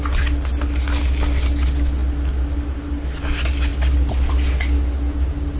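Pages of a paper booklet being turned and handled: soft paper rustling and light taps in two spells, over a steady low hum.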